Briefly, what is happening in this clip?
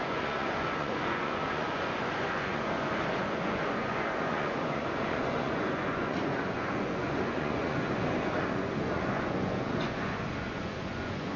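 Cessna 680 Citation's twin turbofan engines at climb power after takeoff.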